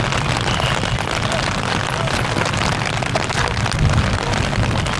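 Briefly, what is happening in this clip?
Steady rain pattering, a dense run of fine drop ticks.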